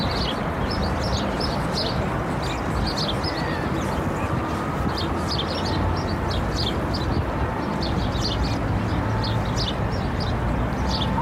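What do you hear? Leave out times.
Small birds chirping in short, frequent bursts over a steady background rumble of the lakeside surroundings.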